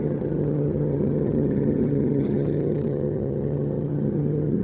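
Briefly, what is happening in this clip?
Small single-cylinder motorcycle engine running under way, its pitch rising and falling with the throttle.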